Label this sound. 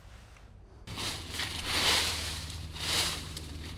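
footsteps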